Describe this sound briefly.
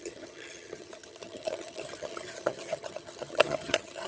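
A wooden stirrer mixing thick, foamy slime in a glass bowl, with soft irregular squishes, clicks and scrapes as cornstarch is worked into the glue, soap and shaving cream mixture.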